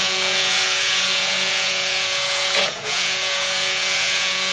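Handheld stick blender running steadily on high, submerged and blending oils and lye into soap batter. The sound dips briefly about two and a half seconds in.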